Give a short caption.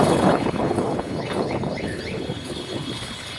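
Busy street traffic of auto-rickshaws, rickshaws and motorcycles.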